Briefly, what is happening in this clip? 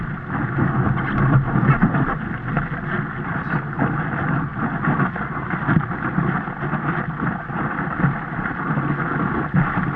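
Whitewater rushing and splashing around a surfboard as it rides a broken wave, with wind buffeting the microphone, heard from a camera mounted on the board's nose.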